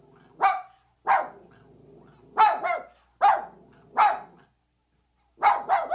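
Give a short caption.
A dog barking in short single and paired barks.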